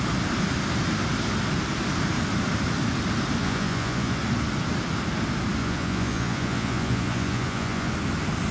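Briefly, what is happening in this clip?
A creek in flood, its fast muddy water rushing steadily over rapids and through submerged trees.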